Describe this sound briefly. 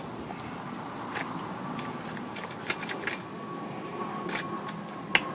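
Light metallic clicks and rattles of a chainsaw chain being handled and seated in the groove of a Husqvarna guide bar during reassembly.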